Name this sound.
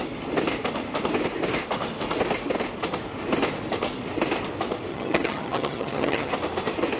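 freight train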